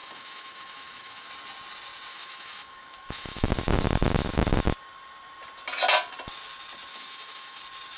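Arc welding on steel plate: a loud run of crackling for about a second and a half near the middle, then a short second burst, over a steady faint hiss.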